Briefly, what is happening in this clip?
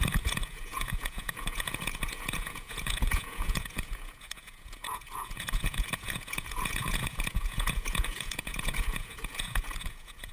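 Mountain bike riding down a rough dirt singletrack: the tyres run over the dirt and the bike rattles and knocks over bumps.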